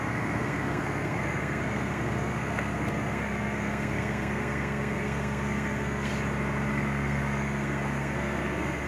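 Steady hum and hiss of running reef aquarium equipment such as pumps and water circulation. A low hum grows stronger about one and a half seconds in and drops back near the end.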